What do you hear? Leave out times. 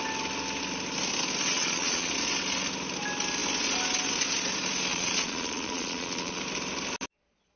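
Steel axe blade being ground on a motor-driven grinding wheel: a steady harsh hiss of metal against the wheel, with thin squealing tones that shift in pitch.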